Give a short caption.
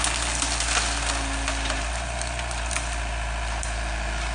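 Tracked excavator's diesel engine running steadily while its felling grab holds and lowers a conifer. Sharp cracks of wood and branches come through at intervals.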